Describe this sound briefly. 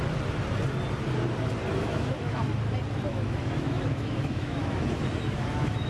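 Steady street traffic rumble, with people talking in the background.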